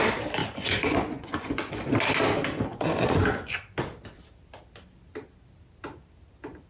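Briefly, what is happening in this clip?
Cardboard advent-calendar door being torn open and rustled.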